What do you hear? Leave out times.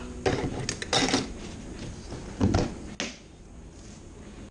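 Clicks and knocks of a black plastic box and its lid being handled and shut, several separate sharp knocks with quieter rustling between.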